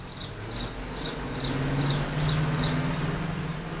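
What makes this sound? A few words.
chirping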